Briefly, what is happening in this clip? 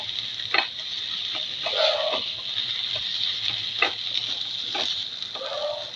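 Winter melon and tomato pieces sizzling gently in a pan while a spatula stirs them, with scattered taps and a couple of longer scrapes of the spatula against the pan.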